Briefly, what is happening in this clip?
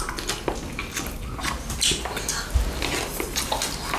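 Close-miked eating: biting and chewing with many short, crisp crunches and clicks.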